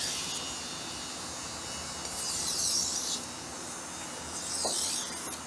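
Kitchen knife blade being pushed back and forth across a wet whetstone: a gritty scraping rub that swells with each of about three strokes, then cuts off suddenly near the end.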